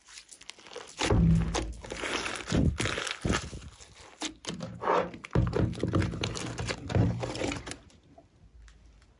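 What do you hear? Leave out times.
Hands squishing and kneading a large glossy slime mixed with clay and foam beads: irregular sticky pops, clicks and crackles as air pockets burst.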